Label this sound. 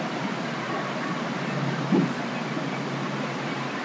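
noise hiss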